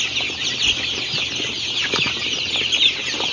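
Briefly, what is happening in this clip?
A large flock of young chickens peeping and cheeping continuously, many overlapping high-pitched calls at once.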